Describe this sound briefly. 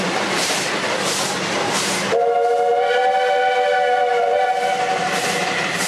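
Narrow-gauge steam locomotive working a train, its exhaust beating in a steady rhythm.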